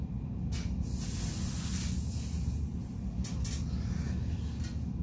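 A man's hard hissing breaths as he strains through heavy cable wrist-curl reps: several short hisses and one longer one, over a steady low hum.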